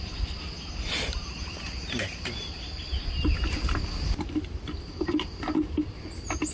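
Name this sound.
insects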